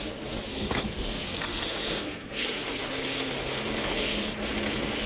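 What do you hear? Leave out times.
Petrol string trimmer running, its spinning line hissing steadily as it cuts grass, with a faint engine hum underneath.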